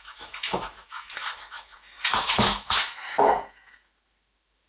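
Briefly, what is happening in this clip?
A drawing tool scratching across paper in a quick run of short strokes.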